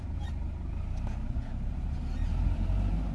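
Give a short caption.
Sonalika 750 DI RX tractor's diesel engine running steadily under load as it hauls an overloaded trolley through mud.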